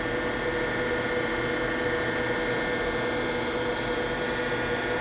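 Shigiya GUA-20-25 universal cylindrical grinder running in automatic traverse grinding, a steady hum with no distinct knocks. The infeed is down to zero and the machine is sparking out, counting down its table reversals.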